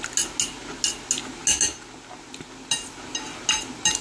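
Metal fork clinking against a plate as food is picked up: about ten sharp, ringing taps at uneven intervals, the loudest a little under two seconds in.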